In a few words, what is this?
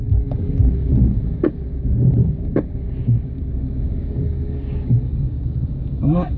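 vehicle engine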